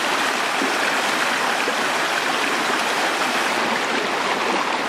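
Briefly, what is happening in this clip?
Shallow rocky stream rushing and splashing over stones, a steady, unbroken rush of water.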